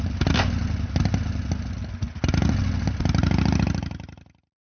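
Harley-Davidson V-twin motorcycle engine running and being revved, rising and falling in pitch, then cutting off suddenly a little over four seconds in.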